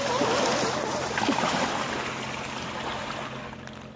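Small waves lapping and splashing against the rocks at the water's edge, with wind on the microphone and a brief sharp knock about one and a half seconds in.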